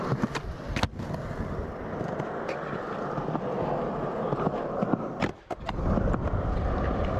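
Skateboard wheels rolling over skatepark concrete, with a few sharp clacks from the board. About five and a half seconds in, the rolling cuts out for a moment, then returns louder and deeper.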